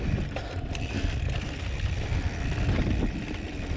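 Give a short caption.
Mountain bike being ridden on a dirt trail, heard from a camera on the bike or rider: a steady rumble of wind and tyres with a faint steady whir, and scattered knocks and rattles from the bike.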